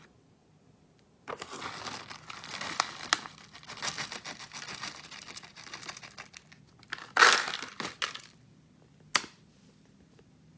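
Plastic trail-mix pouch crinkling and rustling as nuts are shaken out of it onto yogurt, with many small clicks among the rustle. The loudest crinkle comes about seven and a half seconds in, followed by a single short sharp tap.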